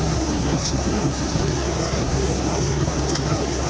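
Amphibious duck boat's engine running steadily while the boat is afloat, an even low drone heard from inside the open canopied cabin.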